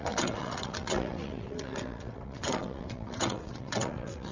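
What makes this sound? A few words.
cable machine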